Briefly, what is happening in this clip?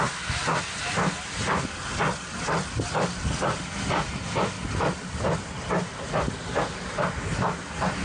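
Steam locomotive No. 6960 Raveningham Hall, a GWR Modified Hall 4-6-0, pulling away from a standstill: sharp exhaust beats from its chimney over a steady hiss of steam.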